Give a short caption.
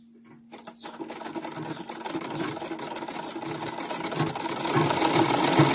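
Gloria sewing machine stitching a sleeve hem.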